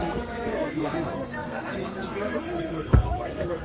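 Overlapping chatter of many people talking at once, no single voice standing out. A short low thump about three seconds in is the loudest sound.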